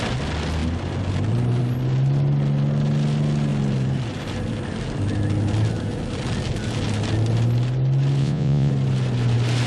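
Car engine heard from inside the cabin, twice rising and then falling in pitch as the car speeds up and eases off, over a steady rush of road, wind and rain noise.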